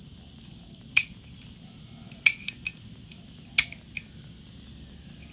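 Sharp clicks from the blade slider of an aluminium-bodied Deli DL4260 utility knife as it is worked and the blade locks into its notches: about five clicks, irregularly spaced, over a steady low hum.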